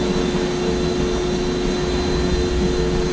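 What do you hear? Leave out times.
Microaces Airco DH.2 RC model biplane's electric motor and propeller running steadily in flight, flown slowly close to stall speed. It makes an even drone with a steady hum, one of whose tones wavers in and out.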